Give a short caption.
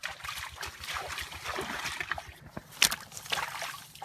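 Bare feet wading through shallow muddy water, with irregular splashing and sloshing.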